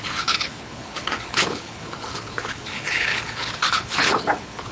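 Pages of a large, heavy photobook being turned by hand: a few short paper swishes and brushes, loosest near the start and again around the middle.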